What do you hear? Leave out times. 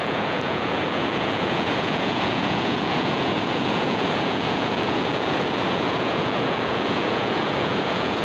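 Ocean surf breaking and washing up a sandy beach.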